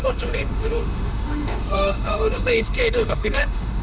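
Steady low road and engine rumble inside a moving car's cabin, under a man talking.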